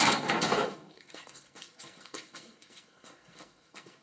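A brief loud rustle of crinkly plastic tape being handled, lasting about a second, followed by faint scattered ticks and scuffs.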